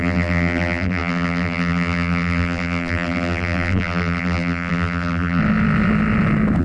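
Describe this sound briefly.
KTM 790 Duke parallel-twin engine running through an aftermarket Akrapovic muffler taken from a Yamaha R6, ridden on the road. The revs climb and drop in steps through gear changes.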